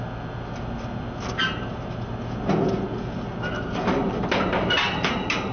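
Scattered metal clanks, knocks and scrapes from parts of an air-conditioner condenser being handled, growing busier from about three seconds in, over a steady low hum.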